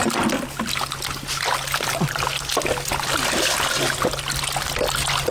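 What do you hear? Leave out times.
Water splashing and trickling as hands wash peeled wood apple fruits in a large metal basin, with many small irregular splashes and knocks.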